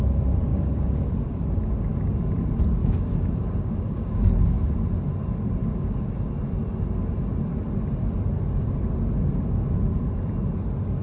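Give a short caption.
Steady low rumble of a car's engine and tyres on the road, heard from inside the cabin while driving in city traffic, swelling a little at times. A few faint clicks and two short runs of light ticking sound over it.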